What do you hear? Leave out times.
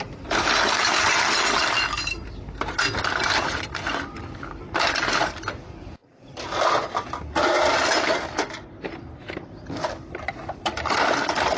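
Unboxing a plastic toy kitchen set.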